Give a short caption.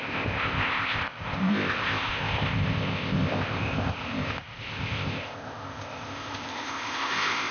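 BMW 4.0-litre V8 in a Mazda RX-8 revving hard through the gears, its pitch rising and falling again and again as it accelerates, shifts and lifts off.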